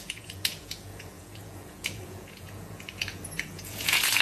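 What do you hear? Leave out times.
Tempering in hot oil in an aluminium kadai: mustard seeds crackle with scattered pops.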